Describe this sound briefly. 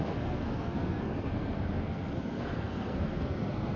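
Ocean waves breaking and washing up a sandy beach: a steady rush of surf.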